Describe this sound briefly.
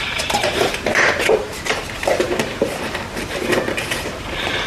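Irregular clicks, taps and light clatter of disposable hot-cocoa cups being handled on a kitchen counter, with plastic lids snapped onto paper cups and cups set down.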